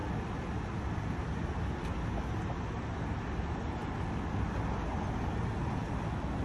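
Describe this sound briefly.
Heavy rotator tow truck's diesel engine running steadily, working the boom hydraulics while lifting an overturned, loaded concrete mixer.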